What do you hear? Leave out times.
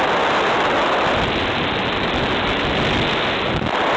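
Steady rush of wind over a gliding FPV model plane's onboard microphone, its motor drawing almost no power, heard through the analog video downlink, with a few brief breaks in the noise.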